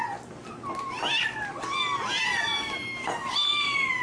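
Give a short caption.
A litter of young kittens mewing nonstop, many high-pitched calls overlapping one after another.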